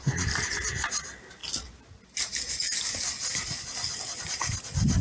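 Straw broom sweeping over a flat stone slab: a faint, steady bristly hiss that starts about two seconds in, after a few light knocks, with a low thump near the end.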